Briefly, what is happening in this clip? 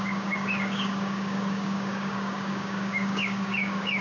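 Ducklings peeping.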